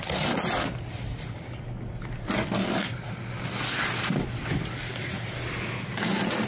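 Box cutter slitting the packing tape on a cardboard shipping box in several short, separate strokes with a few sharp clicks, then the cardboard flaps being pulled open near the end.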